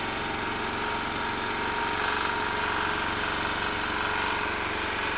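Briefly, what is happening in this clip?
Small portable petrol generator converted to run on LPG (cooking gas), its engine running steadily at a constant speed with the petrol supply shut off. The conversion is working.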